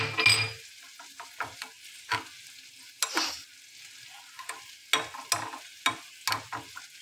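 Metal spoon stirring beaten eggs and chopped coriander in a glass bowl, clinking and scraping against the glass in irregular taps.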